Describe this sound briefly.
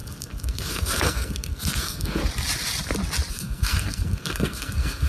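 Footsteps crunching irregularly through dry pine-needle litter, with the light crackle of low flames burning in the needles.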